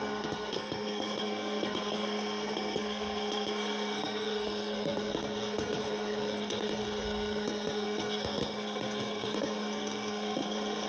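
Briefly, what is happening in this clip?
Hello Kitty hot-air popcorn machine running, its blower making a steady hum while corn kernels pop in frequent, irregular sharp pops.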